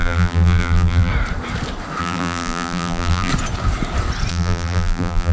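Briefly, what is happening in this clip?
Irregular thumps and knocks from a camera worn by a dog as it moves about, its steps and body jolting the mount.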